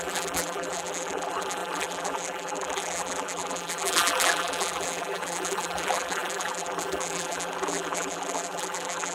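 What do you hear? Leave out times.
Fast-flowing river water running steadily.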